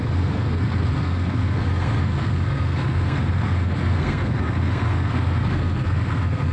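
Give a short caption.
Steady low drone of heavy offshore platform machinery with a hissing noise over it, unchanging throughout.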